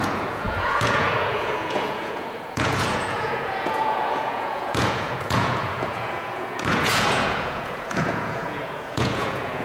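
Basketballs bouncing on a hardwood gym floor: a string of sharp, irregular thumps, mostly about one to two seconds apart, with faint voices behind them.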